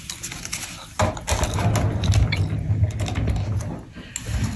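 Irregular light clicks and taps of hands handling a sketchbook and drawing supplies on a tabletop, with a soft low rumble of handling in the middle.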